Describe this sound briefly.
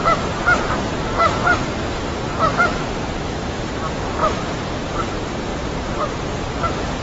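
Geese honking.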